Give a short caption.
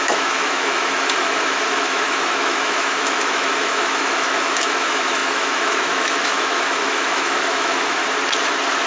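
Steady mechanical hum, with a dozen or so short sharp taps and clicks scattered through it as eggs are cracked into a glass measuring cup.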